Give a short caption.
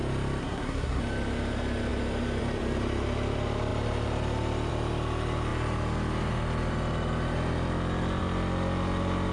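Suzuki KingQuad 400 ASI ATV's single-cylinder engine running at road speed, its pitch rising and falling a little with the throttle.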